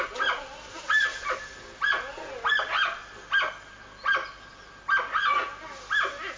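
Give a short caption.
Male giant panda calling over and over in the mating season, courting a female that is rejecting him.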